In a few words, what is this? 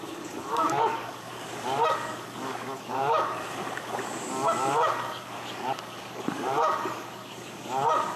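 goose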